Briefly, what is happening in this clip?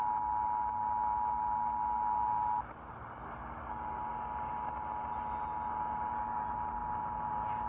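Emergency Alert System test played through a small portable AM radio's speaker over AM static hiss.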